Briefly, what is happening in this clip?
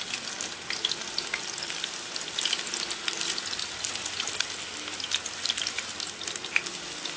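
Spinach pakoras deep-frying in hot oil, a dense crackling sizzle.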